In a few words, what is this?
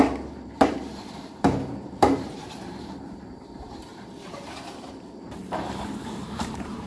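cement mixer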